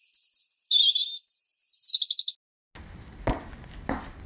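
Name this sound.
birds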